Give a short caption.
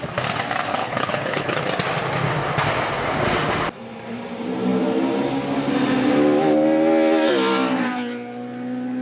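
Race car engines at full throttle passing by, the pitch climbing and falling sharply at gear changes.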